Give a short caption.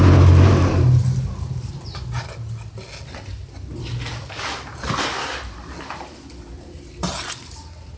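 Small clicks, knocks and rustles of hands working a cymbidium orchid into a plastic pot and pressing potting mix around its roots.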